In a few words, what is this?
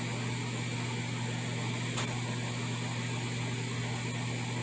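hum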